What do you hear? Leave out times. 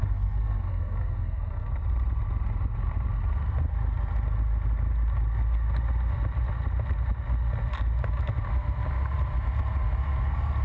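Honda Rancher ATV engine running steadily under way, buried in heavy low wind rumble on the front-mounted camera's microphone, with a few short knocks.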